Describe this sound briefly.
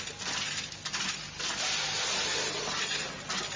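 Ice cubes clattering and clinking through the stainless steel dimple-sheet hoppers of a multihead weigher as the buckets open and dump, over a steady machine hum.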